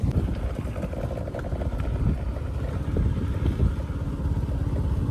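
Motorbike running at road speed, with wind buffeting the microphone as a steady low rumble.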